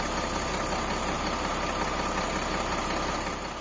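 Hino RM 280 bus's rear-mounted six-cylinder turbodiesel idling steadily while it warms up. A new engine, sounding clear and smooth.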